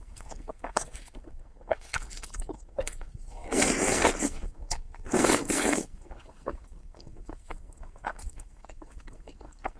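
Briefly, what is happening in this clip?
Close-miked eating.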